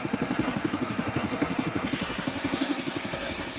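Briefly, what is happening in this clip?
Homemade engine-driven circular saw ripping coconut-palm wood: the engine runs steadily with a fast even pulse. The sawing grows louder and harsher in long stretches as the wood is pushed through the blade, easing off in between.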